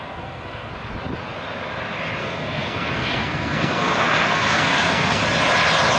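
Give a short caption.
Turbofan engines of two jet airliners on landing approach passing low overhead.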